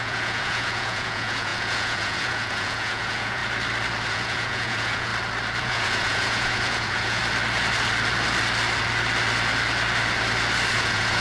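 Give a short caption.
Southern Pacific AC-11 cab-forward articulated steam locomotive working hard upgrade.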